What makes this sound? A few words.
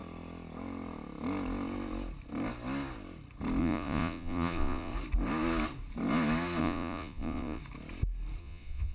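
motorcycle engine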